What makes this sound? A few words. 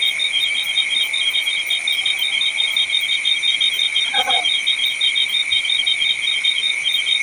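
cricket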